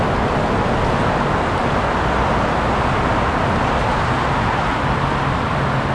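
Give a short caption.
Steady road traffic noise from vehicles crossing a large suspension bridge.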